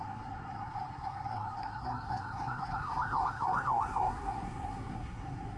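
Emergency vehicle siren on a fast yelp, its pitch sweeping up and down about four times a second. It grows louder to a peak about three and a half seconds in, then fades away, over a steady low rumble of road noise.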